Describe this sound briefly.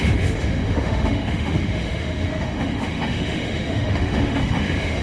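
Freight train of covered bulk wagons rolling past close by: a steady rumble with wheels clicking over the rail joints, and a thin, steady high ringing above it.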